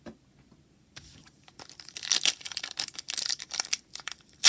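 Foil trading-card pack wrapper crinkling in the hands and being torn open. It starts about a second in, grows busier, and ends with a sharp rip.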